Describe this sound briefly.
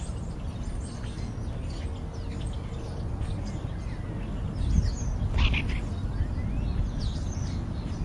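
Small birds, house sparrows and European starlings, chirping in many short high calls, thickest in the first part and sparser later, over a steady low rumble.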